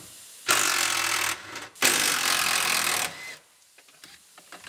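Cordless impact wrench running in two bursts, a short one and then a longer one, backing out a seatbelt anchor bolt.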